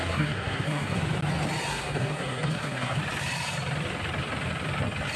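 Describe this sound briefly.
Isuzu Fuego pickup's engine idling steadily.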